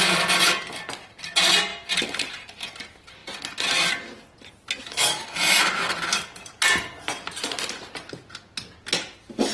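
Steel cable dragged and wrapped around a small engine's flywheel fan and cylinder, scraping and rubbing against the fins in a series of irregular swishes, with a sharp click about six and a half seconds in.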